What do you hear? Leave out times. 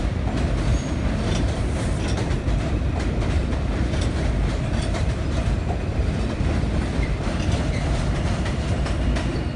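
New York City Subway R160 and R179 trains running through an elevated station: a steady, loud rumble of steel wheels on the rails with clickety-clack over the joints and some faint wheel squeal.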